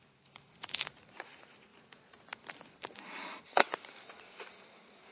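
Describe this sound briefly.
Scrapes, clicks and knocks of a metal hive tool prying and scraping at the wooden frames of an open beehive. Scattered sharp knocks.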